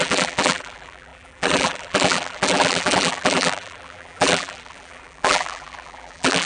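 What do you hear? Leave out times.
Several military rifles firing at targets, each shot a sharp crack with a short echo.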